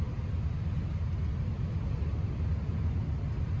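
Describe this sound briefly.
Steady low rumble of a vehicle in motion, heard from inside the cabin.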